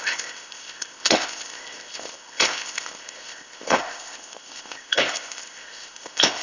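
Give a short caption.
Heavy forged felling axe (1850 g head on a 75 cm handle) chopping into the base of a dead standing tree.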